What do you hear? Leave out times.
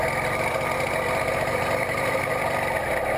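A 66/80cc Chinese two-stroke bicycle engine running steadily as the motorized bicycle cruises along at an even speed.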